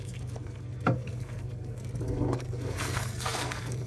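Mesh crawfish trap hauled up out of swamp water, water trickling and then pouring off it in a louder splash about three seconds in, with one sharp knock about a second in. An outboard motor idles steadily underneath.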